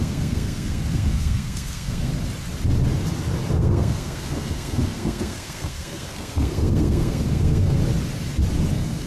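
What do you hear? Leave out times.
Thunderstorm: steady rain falling, with low rolling thunder rumbling again and again, swelling louder several times.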